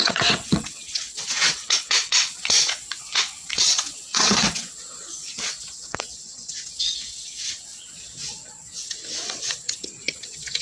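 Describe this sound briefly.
Snail shells clicking and knocking in gloved hands while slime is squeezed from them over a plastic bucket.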